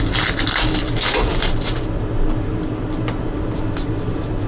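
Baseball trading cards flipped through by hand, their edges sliding and flicking against each other. A quick run of rustling swishes comes in the first second and a half, then fainter ticks.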